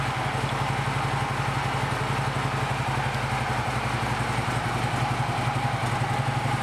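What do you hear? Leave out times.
Harley-Davidson Street Glide's Twin Cam 103 V-twin idling steadily, with an even low pulse and no revving.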